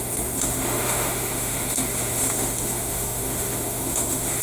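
Scattered sharp clicks of a plastic model-kit sprue being handled and snipped with sprue cutters, the loudest about two seconds in and a small cluster near the end, over a low steady hum.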